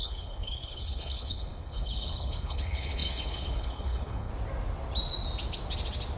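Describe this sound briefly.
Birdsong from several small birds chirping and trilling.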